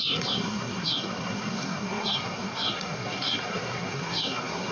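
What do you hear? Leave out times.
Small birds chirping in quick bursts of high, falling notes, several times over a steady low background rumble.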